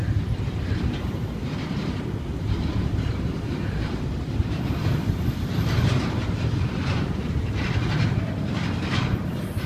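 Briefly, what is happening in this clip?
Double-stack intermodal freight train's well cars rolling slowly past at about 7 mph: a steady low rumble of wheels on rail.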